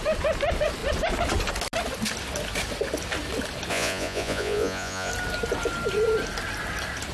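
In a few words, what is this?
bird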